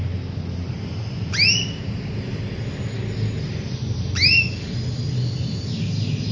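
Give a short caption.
Canary calling and singing.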